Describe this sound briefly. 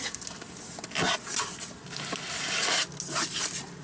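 Magazines scraping and knocking as they are slid and lifted off a shelf, a string of separate handling sounds.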